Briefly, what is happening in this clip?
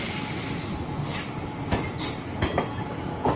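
Passenger coaches of a departing Indian Railways express rolling past, their wheels clicking irregularly over the rail joints with a thin steady squeal above the rumble.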